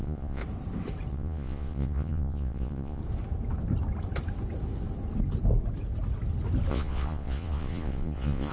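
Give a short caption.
Steady low rumble aboard a small fishing boat, with a thin steady hum and scattered light clicks and knocks.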